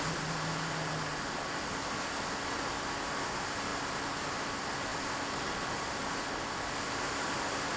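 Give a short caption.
Radio-controlled FPV aircraft's motor and propeller running at a steady speed: a constant whine over an even rush of noise, with no change in pitch.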